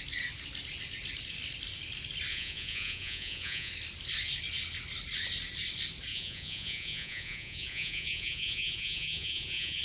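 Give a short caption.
Swiftlet calls.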